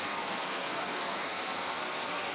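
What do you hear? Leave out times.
Steady rush of a fast-flowing rocky stream.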